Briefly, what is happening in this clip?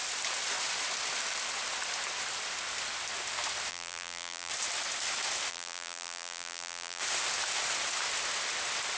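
Hailstorm: small hailstones and rain pelting down steadily, a dense hiss made up of countless tiny ticks.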